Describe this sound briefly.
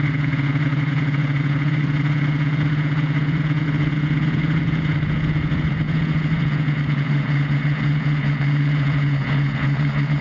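Tricopter's three electric motors and propellers buzzing in flight, heard from the onboard camera as a steady drone.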